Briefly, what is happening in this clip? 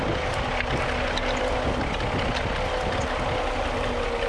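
Perkins P6 six-cylinder diesel in a Fordson Model N tractor running steadily under ploughing load, pulling a two-furrow trailed plough. The engine holds a constant note throughout, with wind buffeting the microphone.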